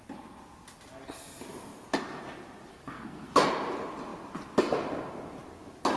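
Tennis ball being hit by rackets and bouncing on an indoor hard court during a rally: sharp hits about a second apart, each echoing in the hall.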